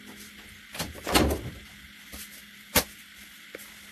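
A door being opened and shut: a knock, then a rustling thump about one and a half seconds in, and a sharp knock near three seconds, over a steady low hum.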